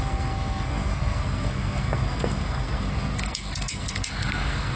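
A few small sharp clicks a little past halfway, from a lighter being worked to burn through the sewing thread on a stitched Dyneema rope splice. A steady low hum runs underneath.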